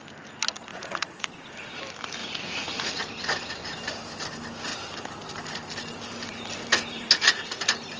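Scattered clicks, taps and scrapes as the end cap of a roof ridge vent is handled and pushed back into place by hand.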